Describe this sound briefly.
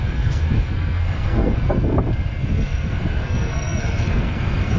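Outdoor street ambience.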